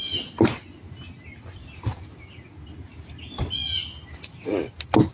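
Arm strikes against a thin, knotty tree trunk in conditioning practice: two sharp thuds about four and a half seconds apart, the second the loudest, with fainter knocks between them. A bird chirps twice.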